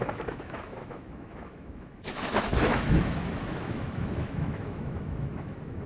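Thunder: a continuous rolling rumble, with a second loud crack about two and a half seconds in, after which the rumble slowly dies away.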